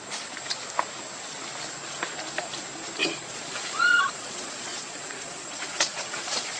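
Macaques scuffling through dry leaf litter: scattered light rustles and crackles, with one short high squeak about four seconds in, over a steady high insect drone. The sound cuts out briefly just before the end.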